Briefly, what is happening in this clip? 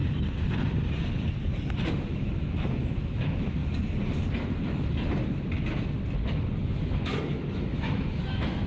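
Freight train's box wagons rolling past with a steady low rumble and irregular sharp clicks from the wheels running over the track.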